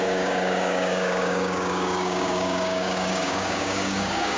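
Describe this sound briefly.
Diesel engine of a FAW JH6 tractor-trailer labouring up a steep grade.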